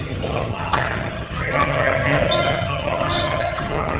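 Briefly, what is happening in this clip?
Basketball bouncing on a hardwood gym floor during a full-court game, the bounces echoing in a large gym, with players' voices and shouts throughout.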